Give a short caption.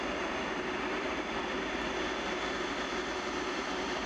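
Rolls-Royce Trent 700 jet engines of an Airbus A330-300 running at idle: a steady rushing noise with a high whine held throughout.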